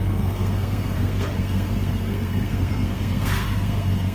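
A steady low machine hum, like a running engine or motor, with a brief hiss about three and a half seconds in.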